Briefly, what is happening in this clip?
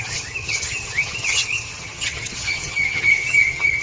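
Birds calling outdoors: a few short rising chirps.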